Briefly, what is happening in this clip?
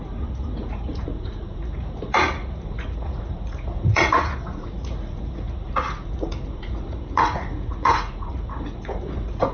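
Metal spoon clinking and scraping against a bowl while scooping rice.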